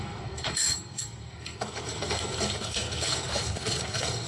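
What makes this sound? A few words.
whisk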